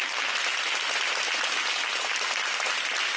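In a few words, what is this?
audience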